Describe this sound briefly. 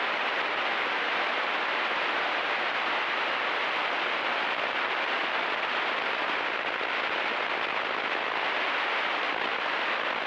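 Steady rushing cabin noise of a Cessna 172 Skyhawk in flight on final approach: airflow and engine blended into an even hiss that swells and eases slightly.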